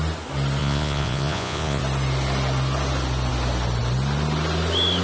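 Modified off-road 4x4's engine revving hard: the revs hold high with a brief dip, then climb again about four seconds in. A short high chirp sounds about five seconds in.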